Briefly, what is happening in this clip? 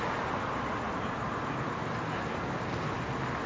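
Road traffic passing on a city street, a steady rush of tyres and engines over a low hum.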